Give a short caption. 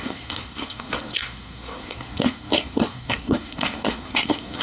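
Close-miked chewing of doughnut: wet mouth clicks and smacks.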